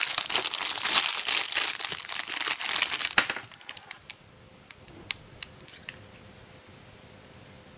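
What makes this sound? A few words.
plastic bag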